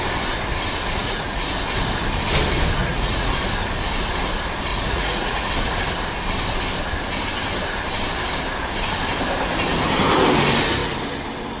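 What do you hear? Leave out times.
Indian Railways WAP-5 electric locomotive sounding its horn: one long steady blast growing louder as it approaches.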